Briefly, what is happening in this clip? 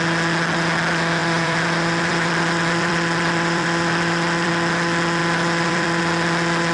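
Motorcycle engine running steadily at highway cruising speed, a constant hum under steady wind rush.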